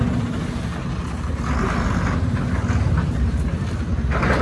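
Diesel engine of a bare Ashok Leyland 1920 BS6 truck chassis running as it drives slowly along the road, a steady low rumble. Two short rushes of hissing noise come over it, about two seconds in and near the end.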